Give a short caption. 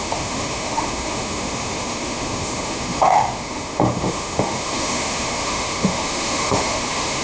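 Onion and tomato sautéing in a nonstick wok with a steady sizzle, broken by scattered clicks and knocks as salt is added and a metal utensil stirs against the pan.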